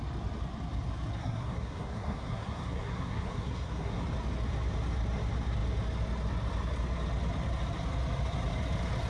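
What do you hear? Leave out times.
Scania P370 tipper's five-cylinder diesel engine idling steadily with a low rumble.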